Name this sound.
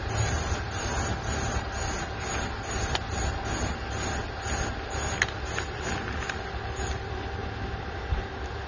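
cicada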